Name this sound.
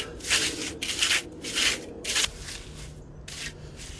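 plastering tool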